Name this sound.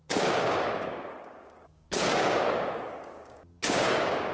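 rifle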